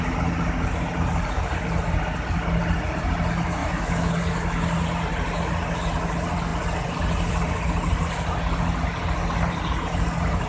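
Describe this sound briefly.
Hydraulic excavator's diesel engine running with a steady drone as the machine digs in a narrow trench.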